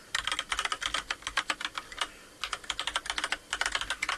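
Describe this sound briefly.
FILCO Majestouch2 mechanical keyboard fitted with Gateron White linear switches (35 g actuation) being typed on in fast runs of keystrokes with short pauses between them.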